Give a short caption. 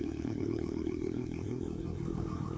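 Kawasaki KLX300SM's single-cylinder engine running under way.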